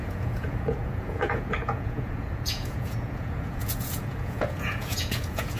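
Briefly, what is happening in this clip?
Scattered light clicks and knocks of hands handling a Nissan VG33 cylinder head and its parts.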